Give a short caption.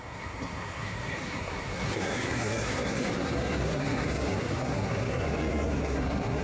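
Road traffic: double-decker buses and cars driving past, their engines and tyres running steadily.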